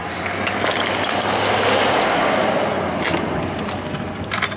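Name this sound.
car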